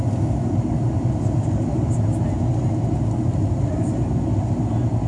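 Cabin noise of an ATR 72 climbing after takeoff: the twin turboprops' steady low drone and rumble, heard from inside the passenger cabin.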